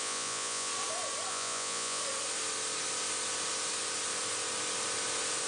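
Kärcher electric pressure washer spraying a jet of plain water onto greenhouse glass panes: a steady hiss that eases off slightly near the end.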